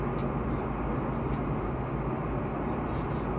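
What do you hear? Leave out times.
Jet airliner cabin noise in flight: an even, loud rush of engines and airflow with a low steady hum, and a few faint ticks.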